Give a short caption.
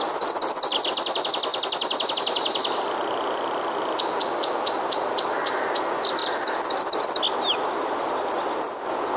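Songbirds singing over a steady background hiss.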